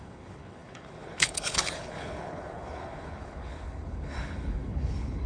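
A quick cluster of sharp metallic clicks about one and a half seconds in, from a handheld mechanical scope being worked as it is lowered from the eye, over a faint quiet background. A low rumble starts to build near the end.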